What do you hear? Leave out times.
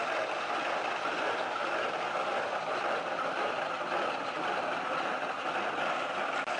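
Tractor-driven pick-up hay baler running steadily: the tractor engine under a continuous mechanical clatter of the baler's moving parts.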